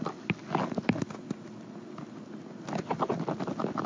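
Apple Pencil tip tapping and stroking on an iPad Pro's glass screen while shading: a few sharp taps in the first second or so, then soft scratchy strokes near the end.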